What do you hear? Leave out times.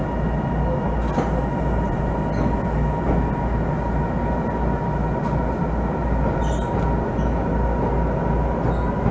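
Onboard sound of a local train pulling away from a station and accelerating: a steady running rumble.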